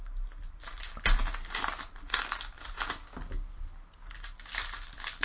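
Foil wrapper of a 2020/21 Upper Deck Skybox Metal Universe hockey card pack being torn open and crinkled as the cards are pulled out: an irregular run of crackles and rustles with a few sharper snaps.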